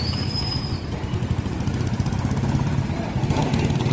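Auto-rickshaw engine idling with a steady, rapid low chug amid street traffic. A thin high whine lasts about a second near the start.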